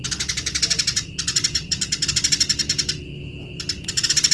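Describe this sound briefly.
Eurasian tree sparrow singing in long bouts of rapid, unbroken chattering, broken by several short pauses, over a steady high tone.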